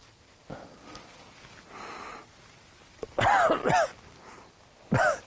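A man's short non-word vocal sounds, a cough or throat-clearing: a faint breath a little before the middle, then two quick voiced sounds about two-thirds through and one more near the end.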